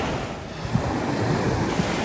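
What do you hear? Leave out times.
Small sea waves breaking and washing up a sandy beach.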